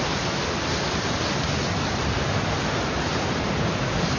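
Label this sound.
rain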